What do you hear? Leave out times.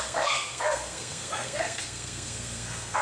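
A dog barking.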